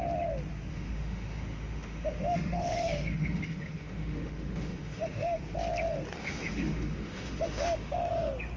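Spotted dove cooing four times at even intervals of about two and a half seconds. Each phrase is two short notes followed by a longer falling coo. Faint small-bird chirps and brief rustles of leaves come in between.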